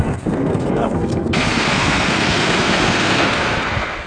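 Gunfire in a firefight, with sharp cracks early on. About one and a half seconds in, a loud, steady rushing noise starts suddenly and lasts to the end.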